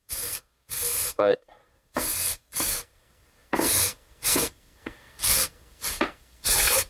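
Aerosol can of dye-penetrant developer spraying in about a dozen short hissing bursts with pauses between, applying a coat over an engine block deck.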